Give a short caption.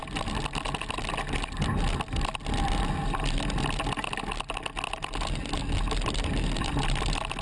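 Wind rushing over the camera microphone and the rattle of a mountain bike riding fast over a rough dirt trail, with many small clicks and knocks from bumps and roots.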